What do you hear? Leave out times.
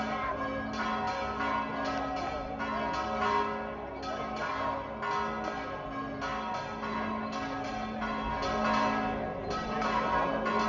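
Church bells ringing a continuous festive peal, strikes following each other quickly and overlapping in a sustained ring.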